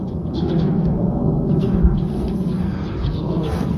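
Small birds chirping in scattered short calls, over a low, steady rumble.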